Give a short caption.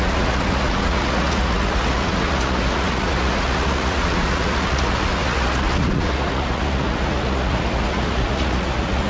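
Car driving: a steady rush of road and engine noise, heaviest in the low end.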